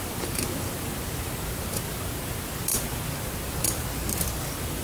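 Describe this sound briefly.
Thin laser-cut steel sheet parts of a Metal Earth model clicking as fingers bend their tabs and press pieces together. About ten small sharp clicks come at uneven intervals.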